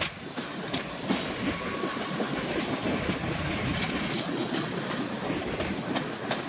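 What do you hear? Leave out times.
Steel wheels of CSX coal hopper cars rolling past, a steady loud rumble with frequent clicking as the wheels pass over the rail joints.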